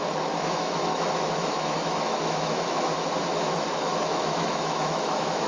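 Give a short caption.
Diesel injection pump test bench running steadily, driving an Isuzu 4JB1 injection pump during calibration: an even mechanical drone.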